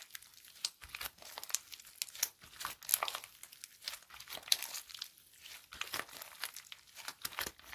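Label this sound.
slime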